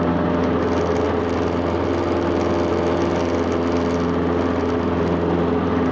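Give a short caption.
Cessna 150's Continental O-200 four-cylinder engine and propeller droning steadily in level flight.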